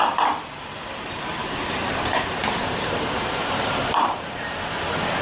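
Sharp clinks of a metal utensil against a cooking pot: two near the start, two about halfway and a louder one about four seconds in. Under them runs a steady hiss of rice and vegetables frying in the pot.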